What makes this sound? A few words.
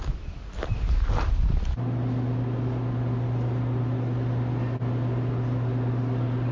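machine hum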